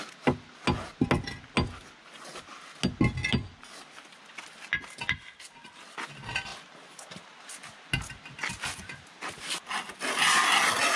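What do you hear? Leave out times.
A hammer knocking on a concrete block to tap it down level.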